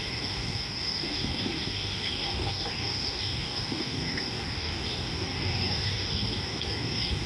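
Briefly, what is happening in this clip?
Outdoor ambience dominated by a steady, high-pitched insect chorus, with a low steady rumble underneath and scattered brief clicks and chirps.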